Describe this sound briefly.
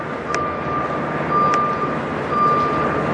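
A vehicle backup alarm beeping in an even, steady rhythm over the running of truck engines.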